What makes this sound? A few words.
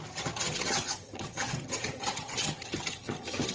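parchment paper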